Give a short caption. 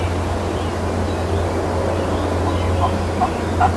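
Wild turkeys calling from a flock.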